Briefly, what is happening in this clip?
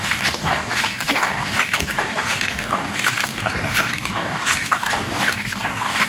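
Shallow tidal water sloshing and lapping, a steady run of small splashes and crackles.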